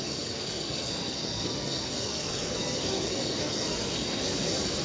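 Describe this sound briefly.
Steady outdoor nature ambience: an even hiss with a high, unchanging drone. A few short flurries break through.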